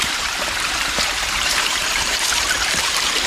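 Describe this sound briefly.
Shallow stream trickling across a muddy trail, a steady rushing hiss of water, with a few light clicks from steps on the wet ground.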